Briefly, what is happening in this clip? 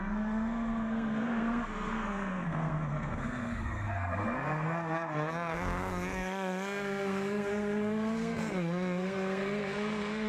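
Car engine held at high revs during a drift run, its pitch rising.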